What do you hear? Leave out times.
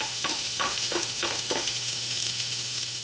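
Chopped red onion going into hot olive oil with frying garlic and sizzling steadily, with a wooden spoon stirring and knocking against a nonstick pot in many short clicks.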